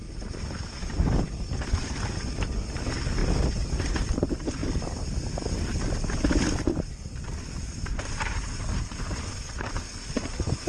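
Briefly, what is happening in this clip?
Pivot Firebird 29 mountain bike descending rocky singletrack: tyres crunching over gravel and rock, with irregular knocks and rattles from the bike and wind on the microphone.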